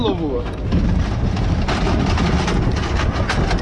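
Military vehicle with soldiers riding on top, driving over rough ground: a heavy low engine and road rumble, with irregular knocks and rattles from about two seconds in. A voice trails off at the start.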